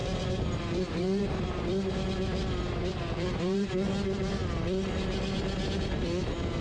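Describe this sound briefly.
Yamaha YZ125 two-stroke single-cylinder engine being ridden hard.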